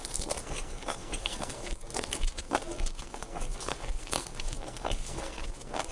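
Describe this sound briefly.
Close-miked chewing of a soft dumpling.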